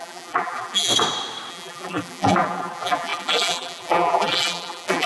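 Mastercool hydraulic flaring tool being worked by hand: its metal die, clamp and handle parts click, knock and scrape together in several irregular sharp knocks, a few with a short metallic ring.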